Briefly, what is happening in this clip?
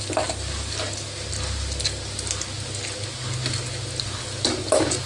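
Metal spoon stirring a wet mix of beaten egg, corned beef and corn in a bowl, with irregular clinks of the spoon against the bowl.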